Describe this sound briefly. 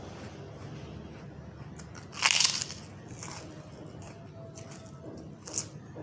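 Prawn crackers being bitten and chewed: a run of crisp crunches, several loud bites with fainter chewing crackle between.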